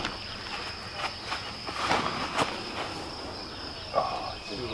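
Steady high-pitched chirring of insects, with a few short scuffs of footsteps in the middle and a brief voice near the end.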